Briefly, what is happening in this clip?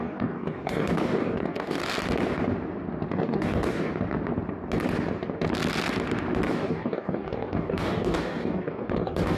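Many fireworks going off at once.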